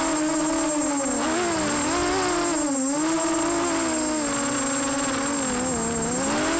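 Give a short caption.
Electric motors and propellers of a 250-size FPV racing quadcopter, heard from on board, whining with a pitch that rises and falls constantly as the throttle is worked through turns.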